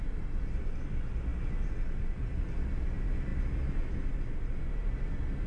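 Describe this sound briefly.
Steady low rumble of road and engine noise inside a Suzuki Alto Lapin kei car on the move.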